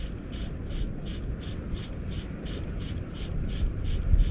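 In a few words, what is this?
animal call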